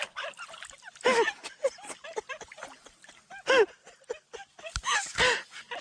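Water sloshing and splashing as a person wades waist-deep through a reedy channel and pokes a stick into the water, with a run of small splashes and a couple of heavier splashes about four and a half seconds in.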